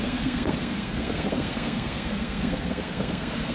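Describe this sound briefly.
Wind buffeting the microphone in frequent sharp gusts over the steady rush of a large ferry's churning wake.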